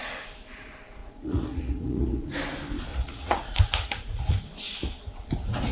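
A soft breath out, then rustling and several sharp knocks and thuds of a person getting up off a couch, over a low rumble.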